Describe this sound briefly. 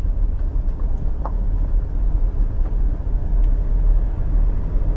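Steady low rumble of a car driving along a sealed highway: engine and tyre road noise, with a few faint clicks.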